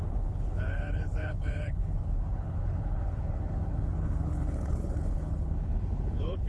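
Steady low drone of a C3 Corvette at highway speed, heard from inside the cabin: V8 engine, tyre and wind noise. Brief voice sounds come about half a second in and again near the end.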